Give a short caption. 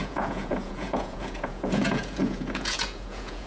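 Screwdriver working at a plastic alarm keypad back plate on a wall: irregular clicks, knocks and rattles of hard plastic as it is unscrewed and prised off.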